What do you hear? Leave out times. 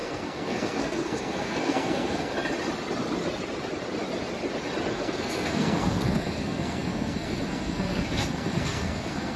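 BNSF freight train's tank cars rolling past at speed: a loud, steady rumble with wheel clatter over the rail joints.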